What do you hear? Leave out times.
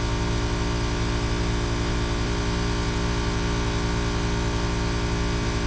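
Heavy machinery engine running steadily at idle.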